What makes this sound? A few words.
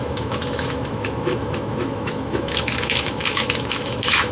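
plastic wrapper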